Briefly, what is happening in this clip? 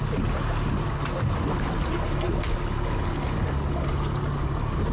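Boat engines running at slow trolling speed, a steady low drone, with wind and water noise and a few light knocks.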